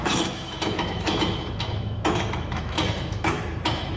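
A run of sharp clicks with a short metallic ring, about two a second, from fitting a rotating beacon onto a tractor cab roof.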